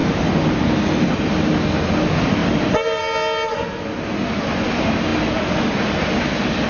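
Heritage train running away along the track with a steady rumble of wheels and locomotive. About two and a half seconds in, a short train whistle toot of under a second.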